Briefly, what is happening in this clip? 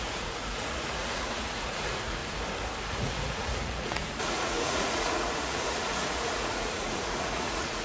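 Steady rushing noise of wind and sea from a moving cruise ship, with wind buffeting the microphone.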